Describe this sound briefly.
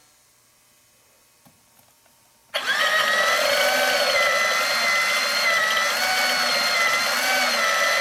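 Small electric motor of a BMW R90S engine plastic model kit running, driving its pistons and painted transmission gears with a steady whine whose pitch wavers slightly. The builder suspects the paint makes the gears move less smoothly.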